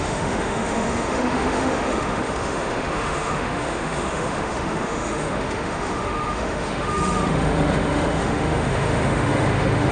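A New York City subway train approaching along an elevated steel structure. A steady rumble of wheels and track grows louder from about six and a half seconds in as the train draws near.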